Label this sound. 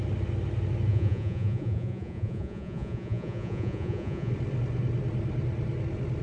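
bus engine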